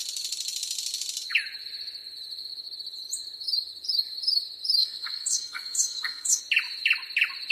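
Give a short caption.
Birds chirping in quick series of short notes over a steady high insect drone, with three brief rushes of hiss.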